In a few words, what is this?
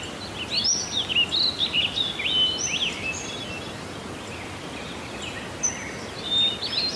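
birds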